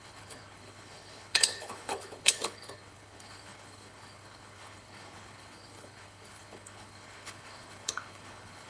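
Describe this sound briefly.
Small hand socket ratchet clicking in bursts as bolts holding a number plate are tightened, with short runs of quick ticks and a few louder metal clicks.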